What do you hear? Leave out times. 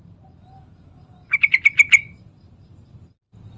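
Yellow-vented bulbul calling: two short bursts of rapid, repeated chattering notes.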